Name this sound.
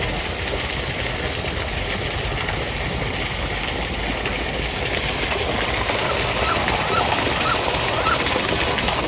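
water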